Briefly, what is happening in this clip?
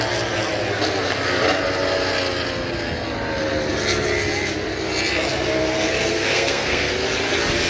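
Moto2 race motorcycles running on the circuit, their three-cylinder Triumph 765 engines passing by. Several engine notes overlap, each rising and falling in pitch.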